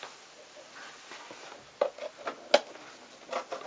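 Hands handling a shrink-wrapped cardboard model kit box: faint rustles and a few light taps and clicks, with one sharper tap about two-thirds of the way through.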